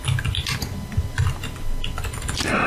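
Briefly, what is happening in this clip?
Typing on a computer keyboard: a faint, irregular run of key clicks.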